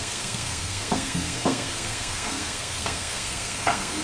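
Food deep-frying in hot oil, a steady sizzle, with a few short knocks, the loudest near the end.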